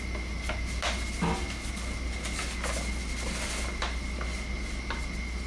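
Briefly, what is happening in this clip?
Dry scone mix pouring from a paper package into a glass mixing bowl, with scattered light taps and knocks of the package against the bowl.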